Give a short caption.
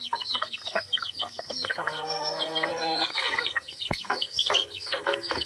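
Chickens clucking amid a dense run of quick chirps.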